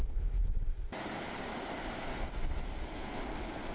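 Wind buffeting the microphone as a heavy low rumble; about a second in it cuts off abruptly and a steady, even rushing hiss takes over.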